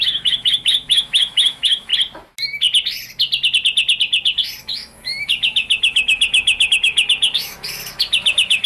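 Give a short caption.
White-rumped shama (murai batu) singing loudly: long runs of very fast, rattling repeated notes, broken by short gaps and by brief phrases of quick, varied whistled notes.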